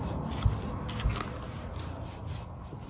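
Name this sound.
cloth rubbing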